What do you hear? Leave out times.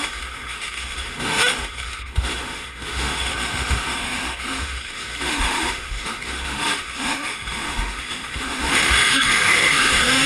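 Dirt bike engine revving hard and dropping back again and again, each pull a rising sweep in pitch as the rider accelerates between turns on a trail.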